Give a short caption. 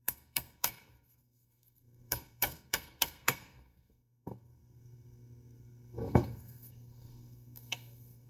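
A hammer tapping a metal driver tool to seat the reverse detent's dust cap in the ZF S5D 320Z gearbox case, working against the stiff reverse detent spring.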